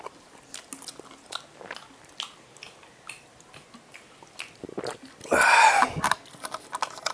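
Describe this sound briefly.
Close-up mouth sounds of people eating burgers and fast food: soft chewing clicks and crunches throughout.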